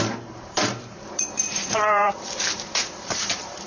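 Hammer driving a chisel against a steel ammo can to knock off its spot-welded top latch. Two sharp, ringing metal blows come about two-thirds of a second apart near the start, followed later by a few lighter taps.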